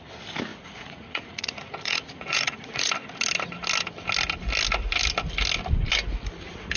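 Hand ratchet wrench clicking as water pump bolts are run in, about four clicks a second from about a second in.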